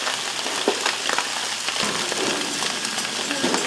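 Food sizzling on a commercial kitchen range: a steady crackle with scattered light clicks of utensils.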